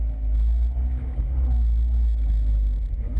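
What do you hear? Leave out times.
ATV engine running, its pitch rising and falling as the throttle is worked over rough ground, under a heavy low rumble of wind and jolts on the microphone.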